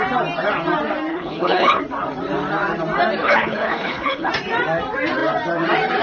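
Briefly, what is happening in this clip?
Indistinct chatter of many people talking at once, with overlapping voices throughout.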